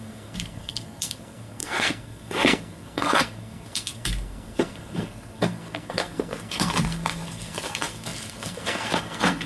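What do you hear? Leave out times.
Trading-card hobby boxes being opened by hand: irregular bursts of tearing and crinkling from the wrapping and foil packs, with small clicks and knocks as the cardboard boxes and packs are handled and stacked.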